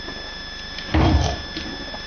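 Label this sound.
audience laughter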